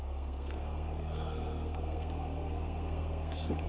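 Motorcycle engine running steadily under way: a constant low hum with an even whoosh of road and wind noise.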